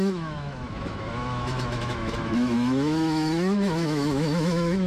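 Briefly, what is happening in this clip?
Yamaha motocross bike engine revving hard while being ridden, its pitch climbing repeatedly and dropping away each time the throttle is rolled off, several times over.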